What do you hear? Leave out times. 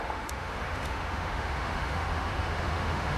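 Freight train cars rolling past close by.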